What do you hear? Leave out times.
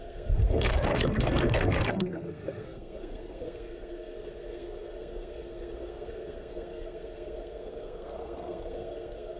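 Underwater sound through a head-mounted GoPro.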